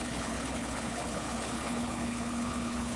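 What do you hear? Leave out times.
Iseki TA-C55 crawler tractor's diesel engine running steadily while it tills a flooded rice paddy with its rear rotary tiller.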